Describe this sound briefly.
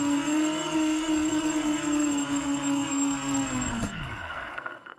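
Electric motors and propellers of an FPV quadcopter, heard from on board, whining with a pitch that rises and falls with throttle.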